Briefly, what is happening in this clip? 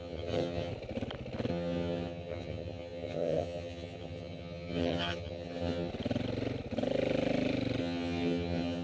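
Dirt bike engine running at low, changing revs, with scattered sharp knocks and clacks.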